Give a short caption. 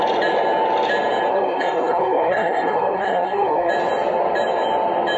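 Lionel Vision Line GG1 O-scale electric locomotive running on three-rail track.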